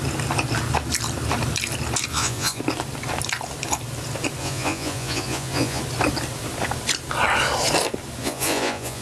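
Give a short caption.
Close-miked chewing of crispy battered fried pork (kkobaro).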